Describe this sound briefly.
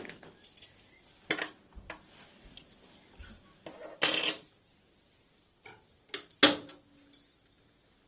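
Metal surgical instruments clinking and clattering against one another and the wooden table as they are handled and set down.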